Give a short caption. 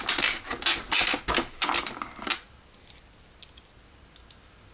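Plastic model-kit parts clattering and clicking against each other in the kit's parts tray as hands rummage through them.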